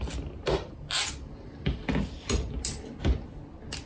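Irregular light metal clicks and knocks, about ten, as a threaded bearing press is unscrewed from a bicycle front hub and its rod and end pieces are set down on the table.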